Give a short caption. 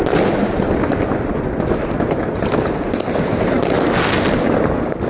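Fireworks barrage: dense, continuous crackling and popping from bursting aerial shells, with frequent sharp bangs throughout.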